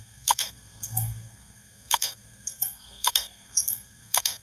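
Computer mouse button clicking, a single click about every second, the later ones in quick pairs. The clicks set the endpoints of lines being drawn.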